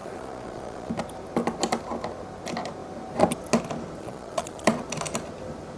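Scattered light clicks and small clatters of metal and plastic as test leads and terminal hardware are handled at the terminals of a 51.2 V lithium iron phosphate battery.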